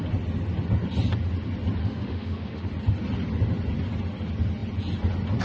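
Steady low rumble of a moving road vehicle heard from inside the cabin: engine and tyre noise while driving along.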